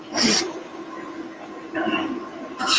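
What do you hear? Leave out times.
Wood lathe turning.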